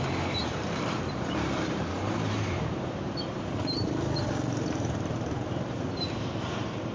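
Steady street noise of traffic, a low rumble with a slight swell about three and a half seconds in, and a few brief high chirps.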